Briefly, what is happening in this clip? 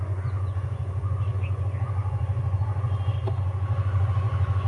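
Indian Railways diesel locomotive approaching, its engine rumble growing steadily louder.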